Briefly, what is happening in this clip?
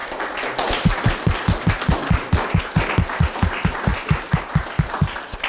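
Audience applauding.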